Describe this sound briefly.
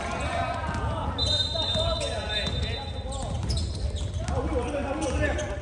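Basketball being dribbled and bouncing on a sports hall court, with players' voices calling out and echoing in the hall.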